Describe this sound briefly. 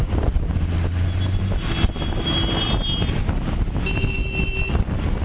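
Busy city road traffic heard from a moving vehicle: a steady wash of engines and tyres.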